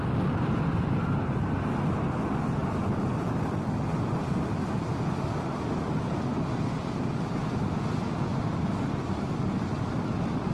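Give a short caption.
RAF F-35B Lightning's Pratt & Whitney F135 jet engine and shaft-driven lift fan in hovering (STOVL) mode, very noisy.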